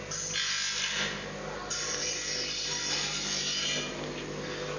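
Two long spells of harsh rasping noise from tool work in the workshop, the second lasting about two seconds, over a steady low hum.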